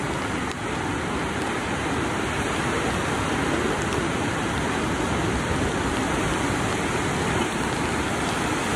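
Sea surf breaking and washing up the beach: a steady, loud rush of water.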